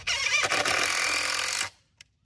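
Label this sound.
circular saw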